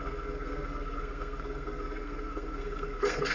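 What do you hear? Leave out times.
Boat engine idling steadily.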